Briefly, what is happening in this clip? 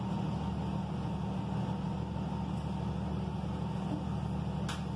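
Cummins ISL 9 diesel engine of a 2013 Gillig Low Floor bus running at a steady idle, heard from inside the cabin.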